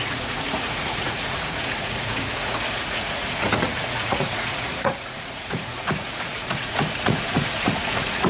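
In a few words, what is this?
knife chopping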